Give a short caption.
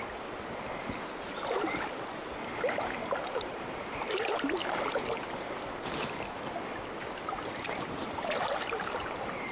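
Steady rush of a rocky river.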